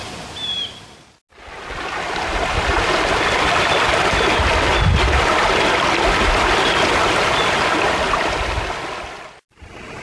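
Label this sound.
river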